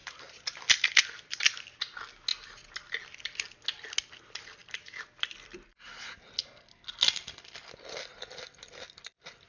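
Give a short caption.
Close-up crunching of crisp fried pani puri (golgappa) shells being bitten and chewed, with about four loud bursts of crackling and quieter chewing clicks in between.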